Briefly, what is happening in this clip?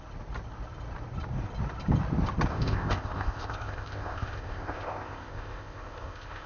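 Tracker 4x4 SUV driving slowly on a dirt and gravel road, heard from inside the cab: a low engine hum that shifts in pitch, with tyre and road noise.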